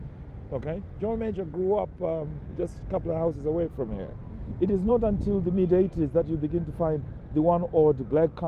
We are walking down Coldhabour Lane and across Brixton Market with the writer George Shire. He takes photographs. I fixed a bin-aural mic on his shirt… capturing his descriptions, memories and thoughts… an audio-walk through Brixton and its histories, the up-rise of black culture in the UK…
the recording is part of the NO-GO-Zones audio radio project and its collection: